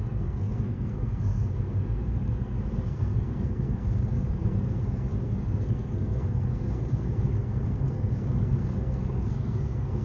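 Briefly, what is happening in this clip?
Steady low road and engine rumble of a car driving at highway speed, heard from inside the cabin.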